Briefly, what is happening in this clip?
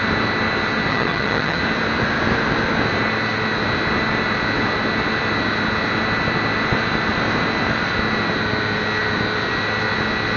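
Electric motor and propeller of a HobbyZone Champ micro RC plane in flight, heard from a keychain camera on the plane: a steady whine in several tones whose pitch shifts slightly now and then, over a rush of airflow noise.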